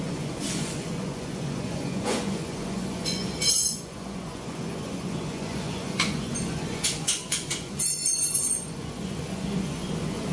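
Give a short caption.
Road traffic passing close by, cars and a motorcycle, over a steady low hum.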